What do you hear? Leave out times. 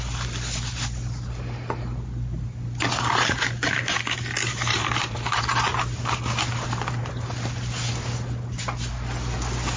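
Small clicks and taps from a fountain pen and glass ink bottle being handled while the pen is filled with ink.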